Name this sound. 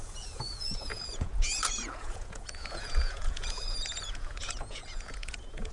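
seabirds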